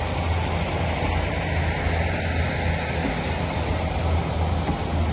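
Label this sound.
diesel train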